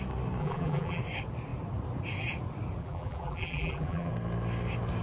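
A person's low, drawn-out groaning in two long spells over a steady background hiss, with a soft high-pitched sound repeating about once a second.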